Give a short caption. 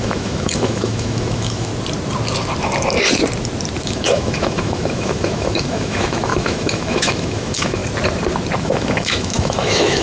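Close-up mouth sounds of a person chewing and biting braised pork knuckle: irregular clicks and smacks.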